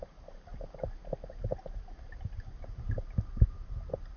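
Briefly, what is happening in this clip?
Muffled underwater sound as heard through a camera housing.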